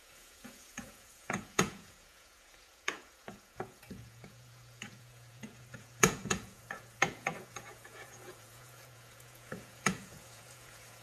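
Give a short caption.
Fermented silver fish (ginamos) and chopped vegetables sizzling in a frying pan while a spoon stirs them, knocking and scraping against the pan in irregular clicks.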